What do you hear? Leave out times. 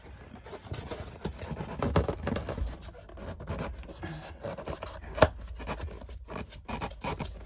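A foil-taped craft-foam airflow insert rubbing and scraping against the air conditioner's housing as it is pushed up into a tight-fitting opening, with a few sharp knocks.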